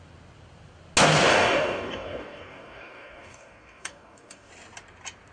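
A single shot from a .338 Lapua Magnum bolt-action rifle fitted with a muzzle brake, a sharp crack about half a second in with an echo trailing off over about a second and a half. A few light clicks follow near the end.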